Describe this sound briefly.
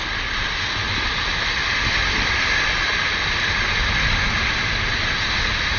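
Whitewater river rapids rushing steadily past a raft, a constant churning water noise with a low rumble beneath it.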